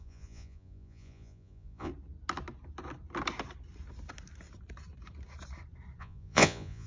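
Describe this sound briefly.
Plastic handling sounds.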